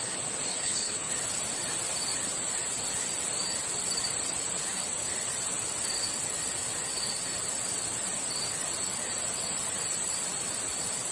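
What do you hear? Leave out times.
Chorus of singing insects.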